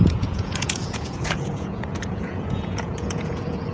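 Plastic parts of a pressure washer's snow-foam attachment being handled and fitted to the spray lance: a few knocks near the start, then scattered light clicks.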